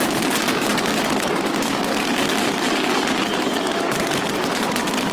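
Fireworks display in a rapid barrage: many aerial shells bursting in quick succession, merging into a dense, continuous crackle and boom.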